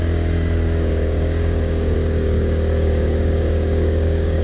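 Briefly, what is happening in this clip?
Quad (ATV) engines running close by in deep mud, with a strong low steady note.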